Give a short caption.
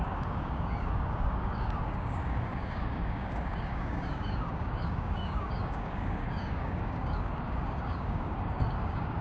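Many short, high chirps of small birds scattered over a steady background hiss.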